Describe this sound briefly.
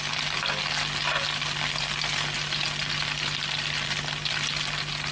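Beef strips sizzling in hot oil in a frying pan, a steady frying hiss.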